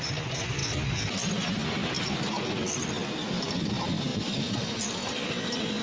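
Light metal clinks and ticks from a screw jack being turned by hand with a bar, over a steady low engine hum.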